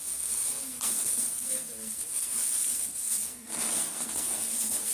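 Plastic bag wrapping crinkling and rustling as a latex mask is pulled out of it. The rustling gets loud suddenly about a second in and goes on in uneven bursts.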